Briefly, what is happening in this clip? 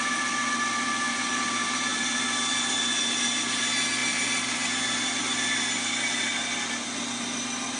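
A 1 HP tilt-head band saw running steadily while its blade rips a wooden branch lengthwise: a constant motor hum with steady whining tones over the cutting noise.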